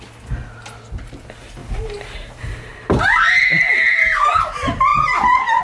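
A woman's long, high-pitched scream of surprise breaking out suddenly about two and a half seconds in, after a quiet stretch, running into excited shrieking voices.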